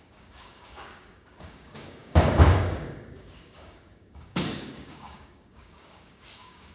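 Two heavy thuds of a training dummy being thrown down onto the floor, about two seconds apart, the first the louder, each echoing away over about a second.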